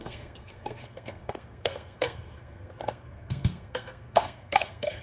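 Metal spoon clinking and scraping against a stainless steel mixing bowl as batter is stirred: a string of irregular clinks with a short metallic ring, coming thicker and louder in the second half.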